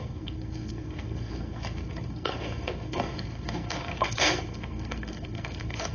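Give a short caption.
Packaging being opened and handled by hand: scattered sharp clicks and knocks, with faint scraping and rustling between.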